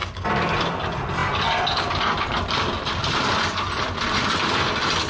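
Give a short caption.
Small flatbed trailer being pulled forward out from under a removable camper top.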